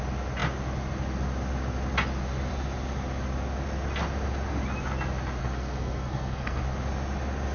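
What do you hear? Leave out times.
Case N Series backhoe loader's diesel engine running steadily under load while the backhoe digs, with scattered short knocks and scrapes from the bucket working through soil and stones.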